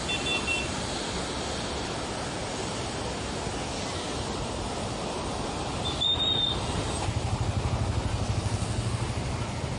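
Steady rushing noise, with two short high-pitched toots, one near the start and one about halfway through, then a motorcycle engine running close by for a couple of seconds with a pulsing low rumble.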